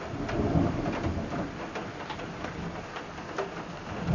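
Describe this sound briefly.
Heavy thunderstorm rain, with many sharp drop ticks on a window.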